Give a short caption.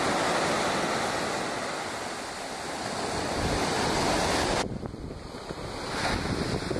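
Ocean surf breaking and washing onto a beach, a steady wash that swells and fades, with wind buffeting the phone's microphone.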